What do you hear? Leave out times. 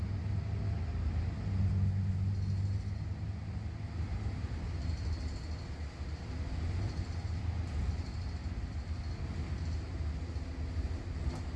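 Interior sound of a Volvo B8RLE bus on the move, heard from the rear seats: the rear-mounted diesel engine and ZF Ecolife automatic transmission give a continuous low drone that rises and falls as the bus accelerates and eases off, with a faint whine that comes and goes.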